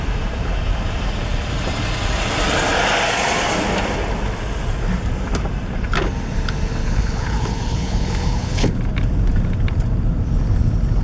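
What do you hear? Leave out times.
Steady road rumble inside a car's cabin on a rough dirt road.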